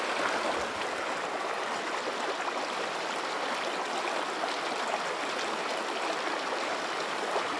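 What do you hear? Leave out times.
Shallow, rocky mountain river flowing over boulders and riffles: a steady rush of moving water.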